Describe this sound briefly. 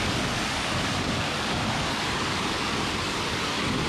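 A tall waterfall's falling water making a steady, loud rushing noise.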